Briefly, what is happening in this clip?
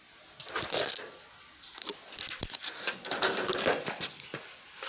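Handling noise from a phone being moved about: cloth rustling and brushing against the microphone in irregular bursts.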